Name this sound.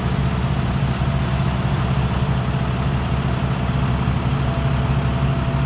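fire engine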